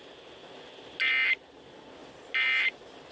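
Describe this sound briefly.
Emergency Alert System tones played through a Midland weather radio's speaker.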